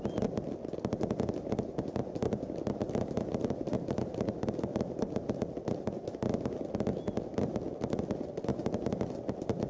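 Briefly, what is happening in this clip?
Fireworks display: a dense, unbroken barrage of rapid bangs from launches and bursting aerial shells, the reports overlapping with no pauses.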